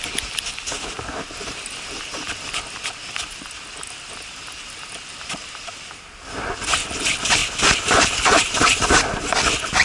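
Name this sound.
fishing reel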